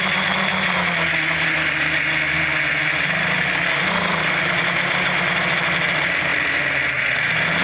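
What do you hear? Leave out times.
Quadcopter's motors and propellers running, heard through the camera mounted on the quad itself. There is a steady buzz whose pitch shifts up and down several times as the throttle changes.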